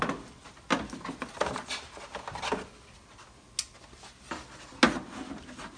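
Hard plastic knocking and clattering as a Formlabs Form 3 resin tank is handled and set down into the printer's tank carrier: a string of sharp separate knocks with light rubbing between, the loudest about four and a half seconds in.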